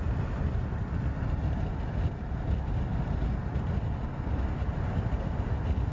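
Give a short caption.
Steady road noise heard inside a moving car: a continuous low rumble of tyres and engine that stays even throughout.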